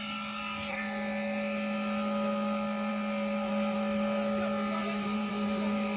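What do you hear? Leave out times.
Construction machinery running with a steady motor drone and a constant low hum while concrete is being placed.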